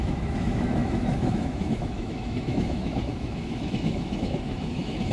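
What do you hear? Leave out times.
A JR Freight EF210 electric locomotive and its long train of container wagons passing close by, the wheels clattering in a steady rhythm over the rail joints.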